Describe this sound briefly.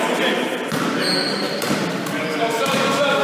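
Basketball dribbled on a hardwood court during a game, with repeated bounces and players' voices ringing around a large sports hall.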